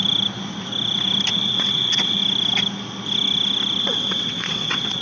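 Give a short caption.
A cricket trilling.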